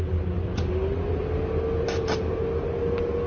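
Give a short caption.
An electric power tool's motor running under load, its whine sagging and recovering in pitch as the load changes, with a low hum, hiss and scattered sharp clicks.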